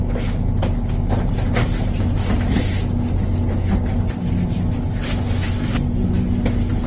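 Steady low hum of kitchen equipment, with scattered light taps and clicks as meat patties are set down on burger buns.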